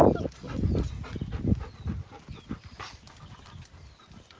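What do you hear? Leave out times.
Old English Sheepdogs.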